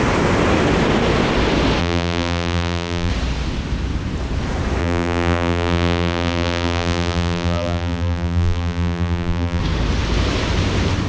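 Sea surf breaking and washing up the beach, swelling and fading in three surges a few seconds apart, with wind rumbling on the microphone.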